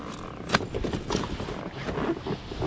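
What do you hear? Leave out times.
Irregular knocks, clatters and handling noise of a hooked bass being fought and brought into a fishing boat, with wind rumbling on the microphone.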